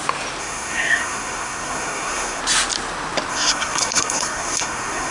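Stray cat with a freshly caught rat: one short, faint meow about half a second in, then sharp clicks as it bites into the rat, the three loudest close together just past the middle.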